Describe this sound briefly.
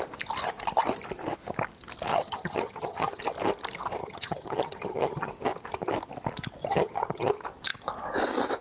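Close-miked eating of seafood jjajangmyeon: wet chewing and smacking of noodles and seafood in thick black bean sauce, with noodles slurped in from chopsticks, as irregular rapid mouth clicks and smacks and a few louder slurps.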